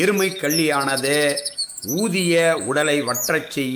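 Small birds chirping in the background: thin high-pitched repeated calls, with a fast trill of short notes from about half a second in lasting roughly a second. A man's voice talks over them.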